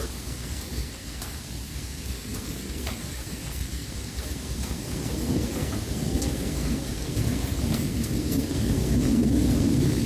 Soundscapes > Nature
STORM-Samsung Galaxy Smartphone Thunderstorm, Heavy Rain, Distant Booming Thunder Roll Nicholas Judy TDC
A thunderstorm with heavy rain and distant booming rolls.
distant, rain, boom, roll, thunderstorm, Phone-recording, heavy